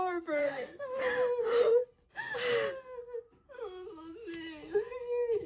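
A teenage girl crying with joy, sobbing and whimpering in several bouts, her voice wavering up and down through tears at a college acceptance.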